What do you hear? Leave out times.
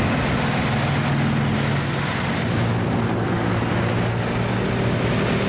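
Vintage and classic cars driving past one after another at low speed, a steady mix of engine notes and tyre noise on the road.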